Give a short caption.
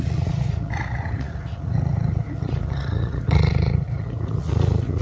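Long-haired tabby cat purring steadily.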